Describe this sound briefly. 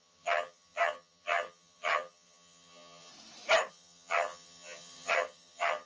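Spaniel barking over and over at a robotic vacuum cleaner.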